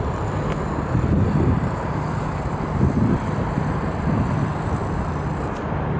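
Steady low engine drone with a held low hum, swelling louder a couple of times in the first half.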